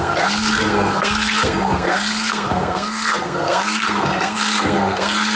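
Immersion blender running in custard cream, its motor hum dipping and recovering about every three quarters of a second as it is worked through the cream.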